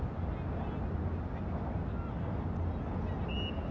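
Outdoor ambience at a playing field: a steady low rumble, with faint scattered chirps and one short high tone about three and a half seconds in.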